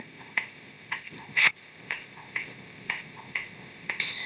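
Clock ticking steadily at about two ticks a second, with a single louder sharp click about a second in.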